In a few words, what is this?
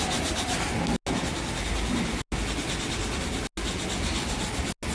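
pencil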